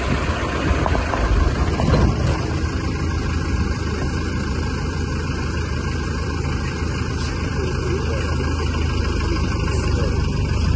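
Safari vehicle's engine idling, a steady low rumble.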